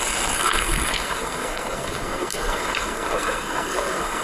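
Steady rush of shallow river water, with two sharp clicks, one under a second in and one about halfway through.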